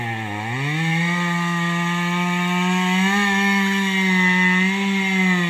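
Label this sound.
chainsaw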